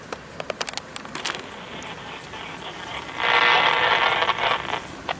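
Horn of an approaching Norfolk Southern diesel locomotive sounding one blast of about a second and a half, a chord of several steady tones, about halfway through. A few light clicks come in the first second and a half before it.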